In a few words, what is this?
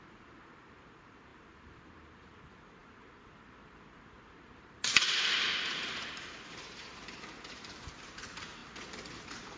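air rifle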